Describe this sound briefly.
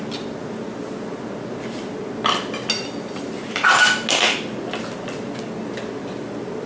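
Small objects handled on a tabletop: scattered light taps, clicks and short crinkly rustles of paper and plastic.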